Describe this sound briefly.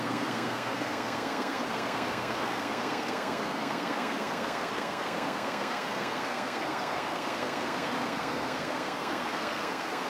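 Creek water flowing and rippling, a steady even rush that never breaks.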